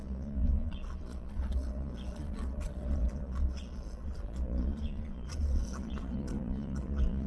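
A person biting into a soft taco and chewing with the mouth full, with many small wet mouth clicks and smacks. A steady low rumble runs underneath.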